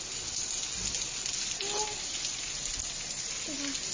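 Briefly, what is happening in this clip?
Steady rain falling on a wet street: a high, even hiss dotted with many small drop ticks.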